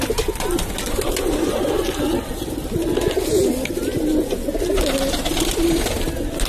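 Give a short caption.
A flock of domestic pigeons cooing steadily, with scattered small clicks.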